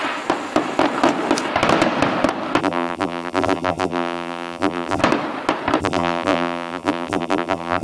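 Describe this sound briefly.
Fireworks display: shells bursting in rapid, unbroken succession, a dense barrage of bangs and crackling.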